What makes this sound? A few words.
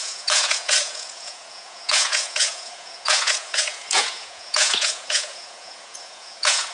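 toy gun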